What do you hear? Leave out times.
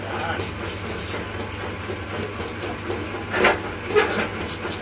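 Hand-held vegetable peeler scraping the skin off a potato in short strokes, over a steady low mechanical hum.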